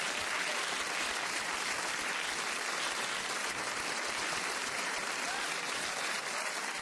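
Studio audience applauding, a dense, steady clapping that drops away at the very end.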